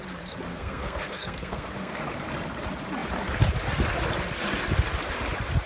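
Shallow seawater splashing and sloshing at a rocky shore as an opened sea urchin is swished and knocked in it to rinse out the inedible parts, with wind buffeting the microphone.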